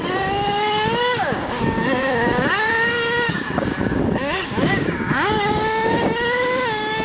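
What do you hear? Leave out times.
HPI Savage SS's 4.6 cc nitro engine, a high-pitched buzz, revving up and dropping off again and again as the RC monster truck accelerates, brakes and turns on dirt.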